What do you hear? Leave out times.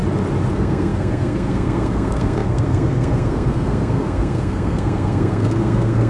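Car driving at freeway speed: steady tyre and engine road noise, a low drone that holds even throughout.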